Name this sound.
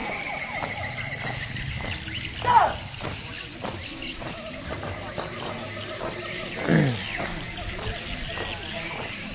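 marching squad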